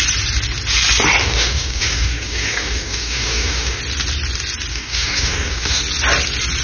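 Chicken sizzling over hot charcoal on a grill grate while barbecue sauce is brushed on, a steady crackling hiss with a few faint clicks.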